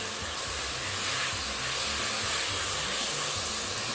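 Diced onion and mixed bell peppers sizzling steadily in a little oil in a pot as they are stirred with a spatula.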